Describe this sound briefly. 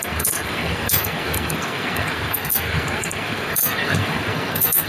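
Coins being set down one at a time on a cloth-covered surface, making light clicks as they tap onto the growing pile, about a dozen spread irregularly.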